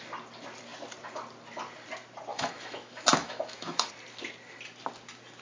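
Kitchen knife cutting the backbone out of a partially frozen raw chicken on a plastic cutting board: scattered clicks and soft knocks, the sharpest about three seconds in.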